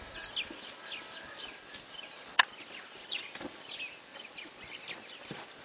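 Many small birds chirping, a dense chatter of short, quick downward-slurred calls, with a single sharp click about two seconds in as the loudest sound.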